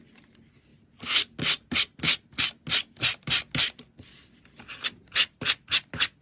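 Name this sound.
brush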